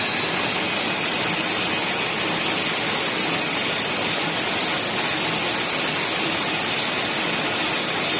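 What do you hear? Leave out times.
Shrink-wrapping packaging machine running at about 60 packs a minute: a loud, steady hiss with faint high whines under it and no distinct rhythm.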